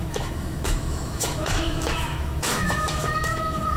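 Panini Prizm trading cards being flipped through by hand: five or so sharp card snaps as each card is slid off the stack, the loudest near the middle.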